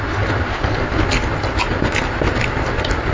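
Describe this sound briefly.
Close-miked eating by hand: fingers working rice and sambal.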